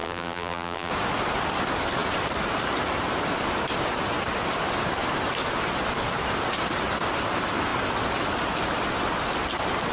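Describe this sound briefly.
Heavy rain falling steadily: an even, unbroken hiss with scattered sharper drop hits.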